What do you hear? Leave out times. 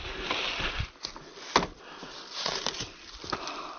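Dry fallen leaves crunching and rustling underfoot and under a dirt bike's tyres on rocky ground, in uneven bursts with a few sharp clicks and knocks.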